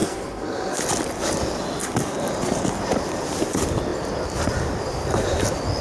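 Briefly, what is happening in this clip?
Footsteps of a walker in white rubber boots on a forest trail strewn with dry leaves, dirt and rocks.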